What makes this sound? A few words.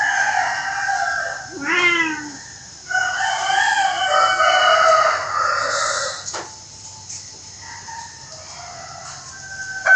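rooster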